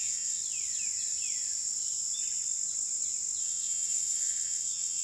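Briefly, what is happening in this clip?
Spring nature ambience: a steady high insect trill with many birds chirping over it in quick downward-sweeping calls, a few of them louder and closer.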